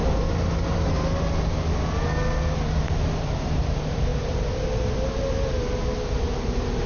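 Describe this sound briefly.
FPV drone's electric motors whining in flight, the pitch wavering up and down as the throttle changes. There are several louder swells.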